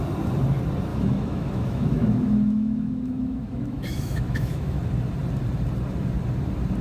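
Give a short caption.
Steady airliner cabin noise during the climb after takeoff: a loud, even rumble of the jet engines and rushing air heard from a window seat.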